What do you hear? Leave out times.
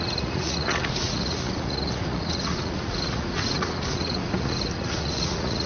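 A cricket chirping steadily in short repeated trills, over a steady low background rumble, with a few brief rustles.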